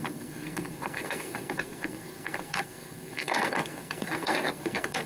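Plastic toy screws and pegboard pieces clicking and clattering as they are handled: scattered light clicks, with a louder cluster of clatter about three and a half seconds in.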